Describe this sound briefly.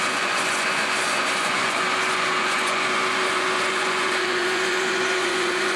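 Wet/dry shop vacuum running, sucking water out of a flooded pit through its hose.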